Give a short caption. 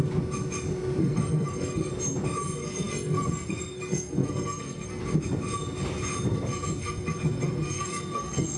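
Nagano Electric Railway limited express Yukemuri train running, heard from on board.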